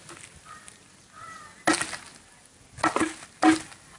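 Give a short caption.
Knife chopping on a wooden cutting board: a run of light taps and clicks.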